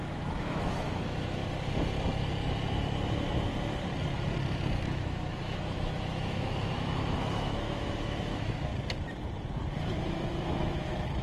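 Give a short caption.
Motorcycle engine running steadily as the bike is ridden at low speed, a constant low drone with no sharp revving.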